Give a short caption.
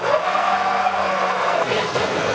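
Electric drill spinning a 3-inch hole saw in reverse against a thin plastic tank wall, the teeth rubbing instead of cutting so that friction heats the plastic for a clean edge.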